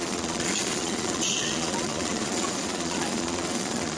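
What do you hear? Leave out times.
Steady low hum of a badminton hall, with several short, high squeaks of court shoes on the mat and a couple of sharp clicks from racket hits.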